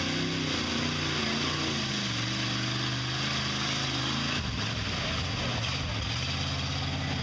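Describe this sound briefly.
Engine of a lifted mud truck on tractor tyres revving hard as it spins circles through a mud pond, its pitch rising and falling.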